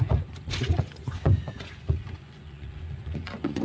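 Knocks and thumps of people moving and handling gear on the fiberglass deck of a bass boat, over a steady low hum.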